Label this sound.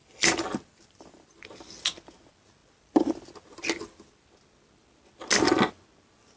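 desoldering pump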